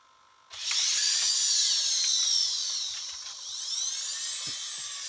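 Servo motors in a 3D-printed InMoov humanoid robot's shoulders and arms whining as the arms swing up and back, the whine gliding up and down in pitch. It starts about half a second in, comes in two sweeps, and stops shortly before the end.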